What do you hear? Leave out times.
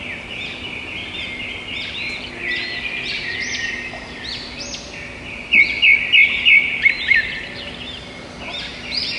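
Birds singing.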